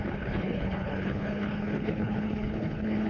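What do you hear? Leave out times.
1997 Arctic Cat ZR 440 snowmobile's two-stroke twin engine running under way as it is ridden. The engine note climbs.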